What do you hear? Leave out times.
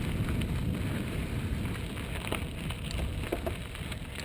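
Mountain bike tyres crunching and crackling over a dirt and gravel trail, with scattered clicks and rattles from the bike.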